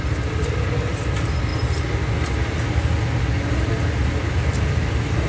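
Jeepney diesel engine idling: a steady, low, slightly pulsing rumble.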